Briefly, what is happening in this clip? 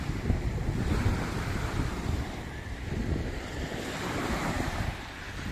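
Small waves breaking and washing up a pebble beach.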